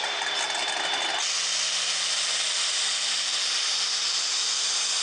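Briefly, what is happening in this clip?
Turbocharged diesel engine of a light super stock pulling tractor at full throttle under load: a loud, steady, high-pitched mechanical drone with a thin turbocharger whine.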